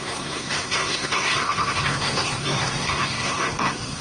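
Onion and chilli masala sizzling in hot oil in a non-stick kadhai while a spatula stirs and scrapes through it, with a sharp tap of the spatula on the pan near the end followed by just the steady sizzle.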